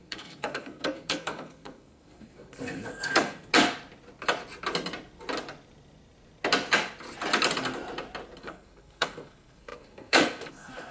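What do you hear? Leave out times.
Irregular clicks, knocks, rattles and scrapes of hand work on car trim: a screwdriver being picked up and a screw being started through the front grille vent into the parking-light bracket.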